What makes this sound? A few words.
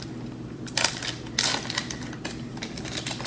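card pack wrapper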